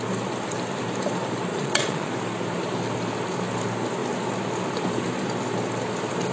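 Chicken biryani gravy simmering in an open pot, bubbling and sizzling as a steady hiss over a faint low hum, with one small click about one and a half seconds in.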